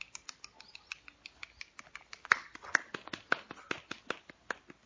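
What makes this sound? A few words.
puppy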